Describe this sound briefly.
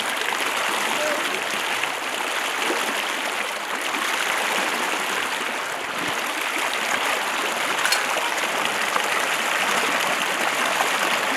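Steady rushing of a fast, shallow river running over stones.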